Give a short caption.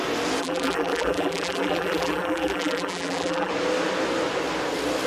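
Dirt Super Late Model race cars' V8 engines running on the track, a steady drone with the pitch wavering slightly as they go around.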